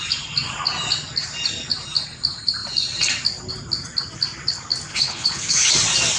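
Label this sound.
insect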